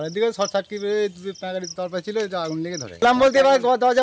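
A man speaking continuously, his voice the loudest sound; a faint steady high-pitched whine runs underneath.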